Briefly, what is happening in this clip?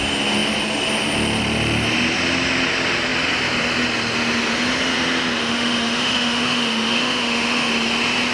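Turbocharged diesel engines of Pro Stock pulling tractors at full power dragging the sled.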